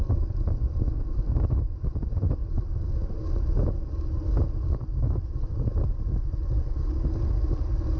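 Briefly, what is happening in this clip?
Wind buffeting the microphone of a bike-mounted camera riding at speed, over a steady rush of tyre and road noise.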